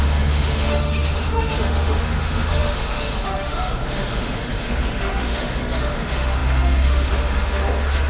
hill above Plaza el Descanso, Valparaíso - ambinence heard on hill above plaza
ambience on a small hill (called Pompeij) above Plaza el Descanso, gas truck, school (they've played a march in the yard), dogs, etc.
(Sony PCM D50, DPA4060)